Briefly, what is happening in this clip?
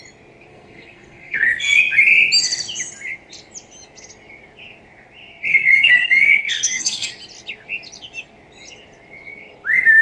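A songbird singing.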